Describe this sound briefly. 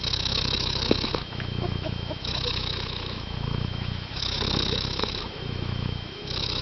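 Tabby cat purring steadily.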